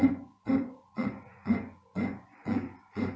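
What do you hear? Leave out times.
Kiwi KMC 6955 bread machine kneading dough.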